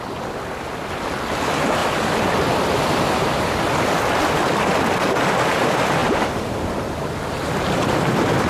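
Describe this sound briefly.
Sea waves surging and washing on a shore.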